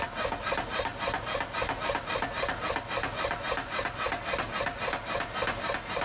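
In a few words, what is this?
power hammer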